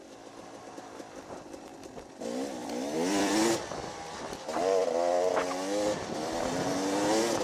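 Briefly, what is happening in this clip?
Dirt bike engine under the rider's throttle.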